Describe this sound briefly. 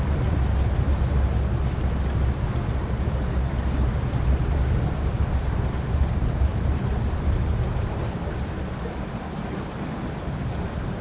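River water flowing past the bank.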